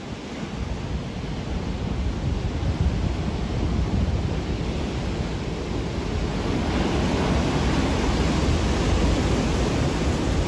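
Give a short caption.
Heavy surf from a rough sea: large waves breaking and churning into foam close by, a dense steady rush with a low rumble.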